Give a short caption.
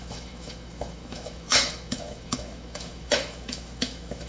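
Spatula scraping thick batter out of a metal mixing bowl into a metal loaf pan: a scatter of soft clicks and taps from spatula and bowl.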